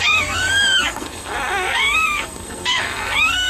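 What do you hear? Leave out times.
Newborn Cavalier King Charles Spaniel puppies squealing.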